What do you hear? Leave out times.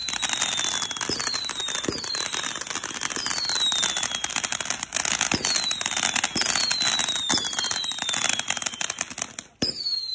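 Consumer ground firework going off.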